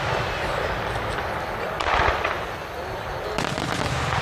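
Aerial firework shells of a starmine bursting: one sharp bang about two seconds in, then a quick cluster of four or five bangs near the end, over a low steady rumble.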